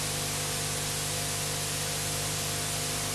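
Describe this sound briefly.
Steady hiss and electrical hum with no other sound: the blank soundtrack of a silent home-movie transfer.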